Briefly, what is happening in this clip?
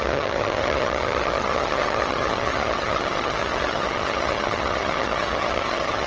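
Diesel locomotive idling, its engine and cooling fans giving a steady hum with a whine over it.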